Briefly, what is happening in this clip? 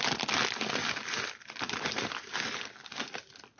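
A plastic bag of brown sugar crinkling irregularly as it is handled and tipped out.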